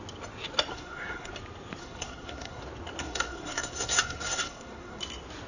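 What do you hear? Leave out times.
Metal hand tools and engine parts clinking and scraping as they are worked loose from the top of a BMW B48 engine.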